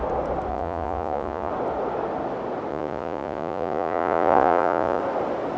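Storm-at-sea sound: a steady rush of wind and water, with a deep low rumble in the first two seconds and a louder surge about four and a half seconds in.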